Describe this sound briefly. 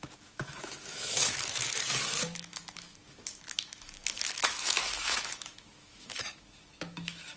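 Clear plastic bag full of small diamond packets rustling and crinkling in several bursts as it is handled and set down on the table.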